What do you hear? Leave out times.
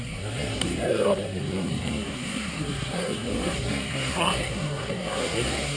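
Motocross motorcycle engines running, with the revs rising and falling several times over a steady low engine note.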